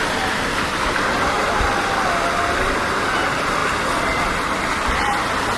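Steady street ambience of road traffic passing along a city street.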